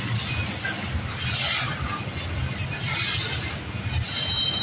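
Loaded freight flatcars rolling through a road crossing: a steady low rumble of steel wheels on rail, with two swells of hiss. Near the end comes a brief high squeal of wheels on the rail.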